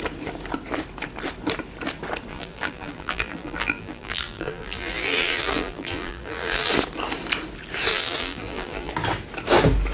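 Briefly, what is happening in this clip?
Close-up eating sounds: grilled chicken skewer pieces bitten off the skewer and chewed, with many quick wet mouth clicks. A few louder, longer bites come through.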